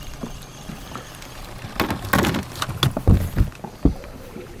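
A handful of hollow knocks and thumps in a metal fishing boat, as feet and gear bump the deck and hull: half a dozen short knocks starting about two seconds in, the loudest a little past the middle.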